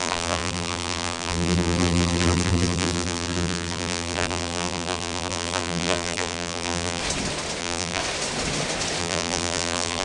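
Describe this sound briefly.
Hailstorm with heavy rain.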